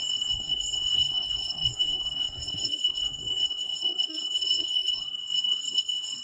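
A steady, high-pitched ringing tone, with low rumbling bumps that stop about three seconds in.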